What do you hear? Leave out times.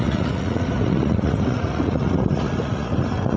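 Scania semi-truck with a refrigerated trailer driving slowly past, its diesel engine running.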